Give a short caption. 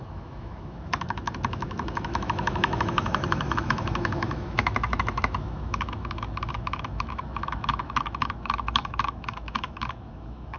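Typing on a GK64X mechanical keyboard fitted with lubed and filmed Gateron Milky Yellow linear switches: a continuous run of keystroke clacks.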